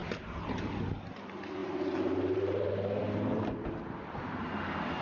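Car driving slowly, engine and road noise, with an engine note that swells and rises, then falls away over a couple of seconds, and two sharp clicks: one near the start, one a little past halfway.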